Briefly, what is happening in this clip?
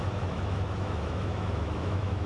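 Diesel locomotive engines at a station.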